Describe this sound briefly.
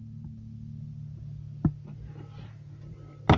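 Sharp knocks of something being handled.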